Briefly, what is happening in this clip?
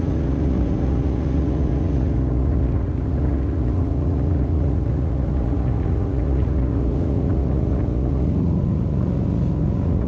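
Motorboat engine running at speed while towing, a steady drone whose pitch shifts a few times with the throttle.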